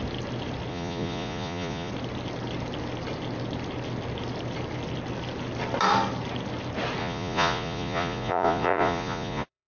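Beef bulgogi in sauce sizzling faintly in a hot pan after the heat is turned off, then, about six seconds in, a metal utensil knocks and scrapes against the pan four or five times as the meat is stirred, the first knock the loudest. The sound cuts off abruptly near the end.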